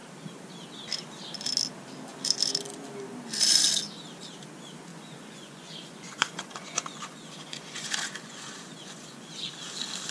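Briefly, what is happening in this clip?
Small plastic beads and sequins being dropped into a plastic tub of clear glue, making scattered clicks and clatters.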